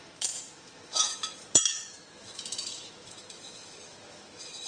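Metal clinks and knocks as a small metal kadhai is handled and set down on a gas stove's burner. There is one sharp, ringing clank about one and a half seconds in, and lighter clatter before and after it.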